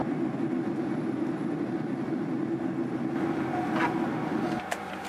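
Steady drone of an airliner cabin in the climb after takeoff: jet engine and airflow noise heard from inside the aircraft. It drops and changes character about four and a half seconds in.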